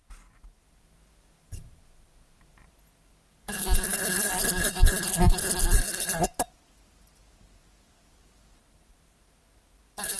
Poznan, Mateckiego Street - trapped fly
a fly trapped itself in a bedside lamp